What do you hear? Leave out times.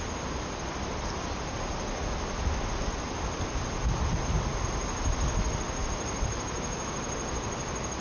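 Honeybees buzzing around an open hive during an inspection.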